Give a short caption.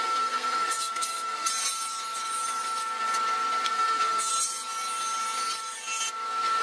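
Combination jointer-planer running with a steady motor and cutterhead whine while pine boards are fed across the knives, the wood hissing as it is planed.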